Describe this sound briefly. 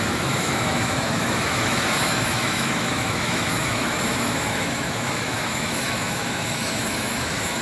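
Water running steadily into a stainless-steel tank where cut tofu blocks soak in cold water, a steady rushing hiss.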